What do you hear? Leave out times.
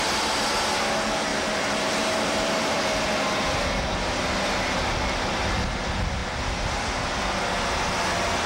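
Liebherr R962 hydraulic excavator's diesel engine running loud and steady under digging load, with whining tones that waver up and down as it works.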